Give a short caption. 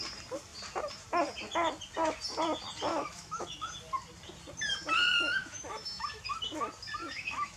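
Young puppies whimpering and squeaking in short, repeated cries while they suckle and jostle at their mother's teats.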